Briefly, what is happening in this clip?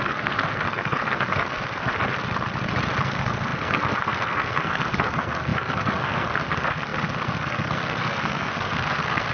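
Harley-Davidson Sportster's V-twin engine running steadily while riding, heard from the bike itself with wind rushing over the microphone.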